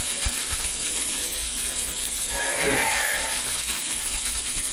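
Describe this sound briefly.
Steady hiss.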